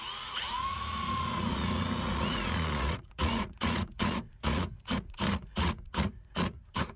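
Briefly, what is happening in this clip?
Cordless drill boring a hole into a truck camper's wall panel: the motor spins up with a rising whine and runs steadily.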